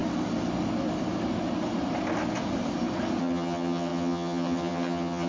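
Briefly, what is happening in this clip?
Diesel engines of several JCB backhoe loaders running together under working load, a steady loud drone. A few short sharp clanks stand out over it.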